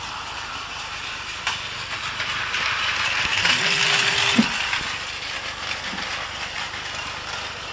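Battery-powered Takara Tomy Plarail toy trains running on plastic track: the whirr of the small geared motor and the rattle of wheels on the track, growing louder as one train passes close by about three and a half seconds in and then fading. A single click comes a little before that, and a knock just after the loudest moment.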